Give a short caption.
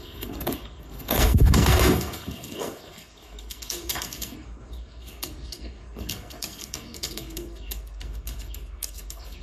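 Tumbler pigeons flapping their wings: scattered bursts of wingbeats and scuffling.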